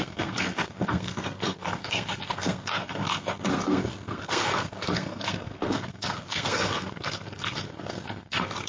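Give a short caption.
Two people eating rice and egg curry with their hands close to the microphone: chewing, and fingers mixing rice on the trays, heard as a continual run of small clicks.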